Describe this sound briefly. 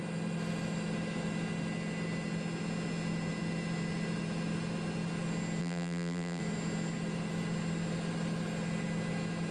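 Helicopter in flight heard from inside the cabin: a loud, steady drone of engine and rotor with a deep hum and several high whining tones.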